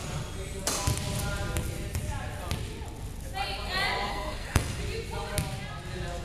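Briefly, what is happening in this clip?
Several voices chattering and echoing in a large gym, with scattered sharp thuds of a volleyball bouncing on the wooden court floor.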